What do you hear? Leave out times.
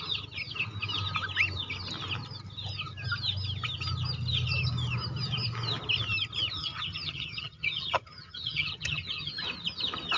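Goslings about six weeks old peeping nonstop in rapid, high-pitched falling notes while they feed. Scattered sharp clicks come from their bills pecking in the feed and against a metal basin.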